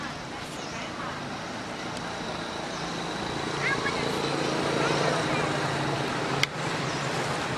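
A motor vehicle engine running nearby, a steady hum that grows louder about two and a half seconds in, with a sharp click near the end and a few short high chirps.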